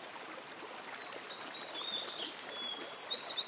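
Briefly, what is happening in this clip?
Eurasian wren (winter wren) singing.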